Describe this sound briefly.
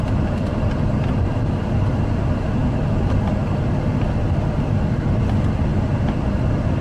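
A car's engine running steadily at idle, heard from inside the cabin, with a few faint light clicks.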